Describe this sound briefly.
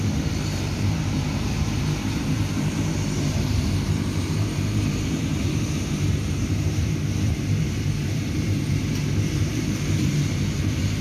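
De Havilland Canada Dash 8's twin turboprop engines running steadily, a low propeller drone while the aircraft holds on the runway before its takeoff roll.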